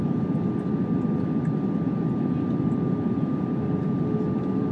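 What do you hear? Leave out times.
Steady cabin noise inside an Airbus A320 in flight, heard from a seat over the wing: the drone of the engines and rushing air, with a thin steady whine above it.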